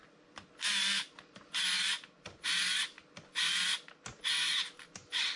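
Cordless electric screwdriver run in five short bursts, about one a second, driving a self-threading screw into a hole in the back of the grinder motor.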